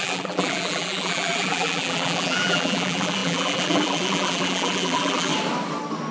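Battery-powered ride-on toy car driving across a hard floor: its electric motor and gearbox whirring and its plastic wheels rumbling steadily, falling away near the end.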